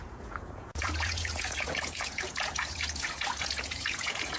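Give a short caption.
Water trickling from a fountain spout into a stone trough, splashing over hands held in the stream.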